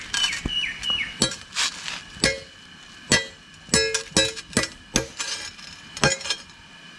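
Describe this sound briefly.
A blade chopping into a young coconut palm to reach the edible heart: about fifteen sharp strikes at an irregular pace, some with a brief ring.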